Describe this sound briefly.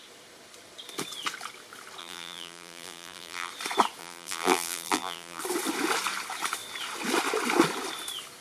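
Shallow muddy stream water splashing and sloshing as hands grope through it.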